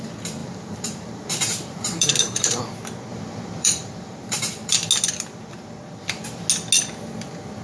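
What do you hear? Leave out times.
Scattered metallic clinks and taps of a wrench and loose metal engine parts against the Cannondale 440 engine as its bolts are worked loose, irregularly spaced, some with a short ring, over a low steady hum.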